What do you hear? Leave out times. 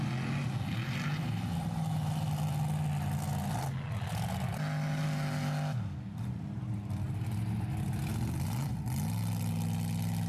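Mud-bogging trucks' engines revving at high throttle as they churn through a mud pit one after another, the pitch swinging up and down as the throttle is worked.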